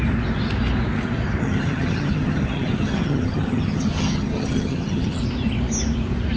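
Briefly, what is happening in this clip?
Outdoor ambience: a steady low background rumble with faint bird chirps scattered throughout.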